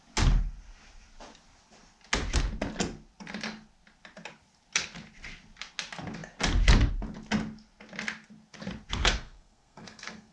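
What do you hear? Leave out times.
A glass-paned door and its lock being worked by hand: many sharp clicks and rattles.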